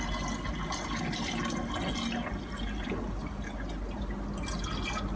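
Water trickling and dripping as it is poured into the top water reservoir of a Sturdy SA230FA tabletop autoclave. It eases off about halfway through.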